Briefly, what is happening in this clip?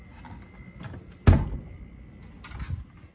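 Wooden cabinet door of a hotel-room mini fridge compartment being handled.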